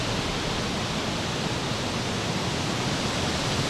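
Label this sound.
ambient noise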